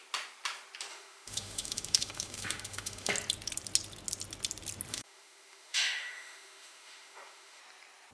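Water dripping off a soaking-wet person onto a tile floor. There are a few separate drops at first, then a dense patter of drips for about four seconds.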